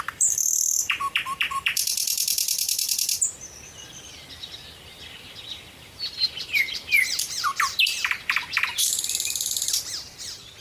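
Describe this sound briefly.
Small birds chirping in recurring bouts.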